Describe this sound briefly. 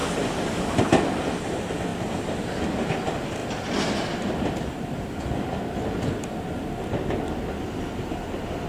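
Meitetsu 2200 series electric train passing through a station, its wheels clacking in a quick rhythm over rail joints.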